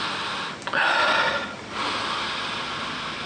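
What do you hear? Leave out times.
A man sniffing deeply at a glass of beer, drawing long breaths through the nose with his nose in the glass.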